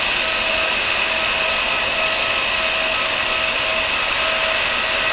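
Steady jet turbine hiss and whine from an Airbus A320 airliner as a tug pushes it back on the apron. The noise is even throughout, with a high hissing band and faint, broken tones underneath.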